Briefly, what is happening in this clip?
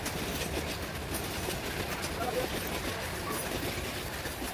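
Loaded grain hopper wagons of a freight train rolling past on metre-gauge track: a steady, unbroken rumble of wheels on rail, with many small clicks from the wheels over the rail joints.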